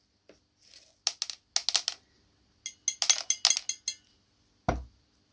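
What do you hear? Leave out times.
Small metal parts clinking and knocking against each other and a hard surface as they are handled, with irregular clicks and a few louder knocks, one of them ringing briefly.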